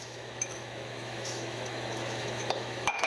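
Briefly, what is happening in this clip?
Seasoning being worked into egg-roll filling in a stainless steel mixing bowl.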